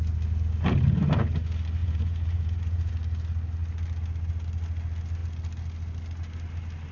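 A vehicle engine running steadily with a low hum. About half a second in comes a short double call or squawk, two quick strokes close together.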